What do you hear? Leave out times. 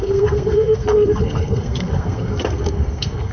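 Electric kick scooter riding over a rough dirt track: a steady low rumble of the tyres and wind on the microphone, with scattered clicks and rattles from the frame over bumps.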